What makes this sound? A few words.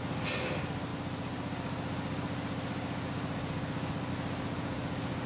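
engine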